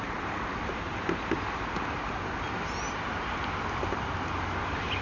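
Outdoor ambience: a steady background hiss with a few short, distant bird chirps at the start and a brief high whistled glide midway. Two soft knocks come about a second in.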